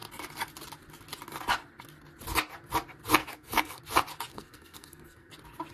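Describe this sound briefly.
Kitchen knife slicing thin shreds off a raw red cabbage onto a cutting board.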